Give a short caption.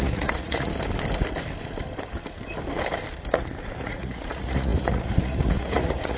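Lapierre downhill mountain bike ridden fast down a rough dirt and gravel trail. The tyres run on loose ground with a steady stream of clicks and knocks as the bike rattles over bumps, and wind buffets the microphone.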